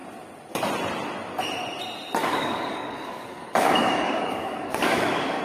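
Badminton rally: racket strings hitting a shuttlecock about five times, roughly a second apart. Each sharp smack rings on in the echo of a large bare hall.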